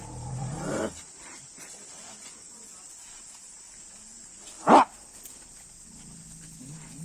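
A dog barks once, sharply and loudly, about four and a half seconds in, with softer low sounds at the start and near the end.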